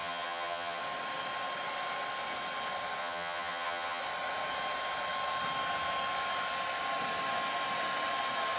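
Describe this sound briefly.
Handheld hair dryer blowing steadily as she dries her hair and bangs, a constant rushing hiss with a thin steady whine.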